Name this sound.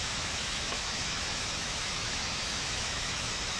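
hiss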